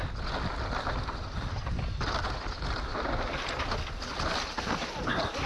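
Mountain bike descending a dirt trail at speed: wind rushing over the camera's microphone together with the rumble of knobby tyres over dirt and roots and the clatter of the bike over bumps.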